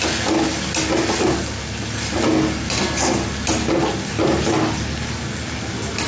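Flat metal spatula scraping and stirring a thick spice paste around a metal kadai, in irregular strokes over a low, steady frying sizzle. The masala is being sautéed (kosha) on low flame.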